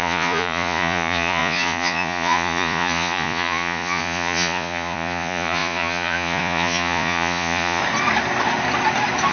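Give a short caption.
Diesel engine running steadily as a Komatsu tracked excavator moves on the road, its steel tracks clicking and clanking on the pavement, with another diesel truck idling.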